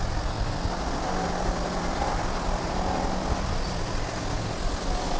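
Motorcycle engine running steadily while riding through traffic, mostly buried under the rush of wind on the microphone.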